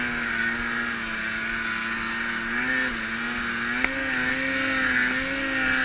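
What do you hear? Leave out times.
Snowmobile engine running through deep snow, its revs rising and falling.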